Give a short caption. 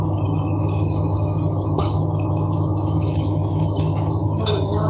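A steady low hum from the kitchen.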